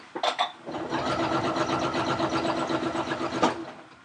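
Janome domestic sewing machine stitching free-motion quilting at a fast, even rate for a few seconds. It starts about a second in and stops shortly before the end. It is running at the steady mid speed set on its speed control, with the foot pedal held fully down.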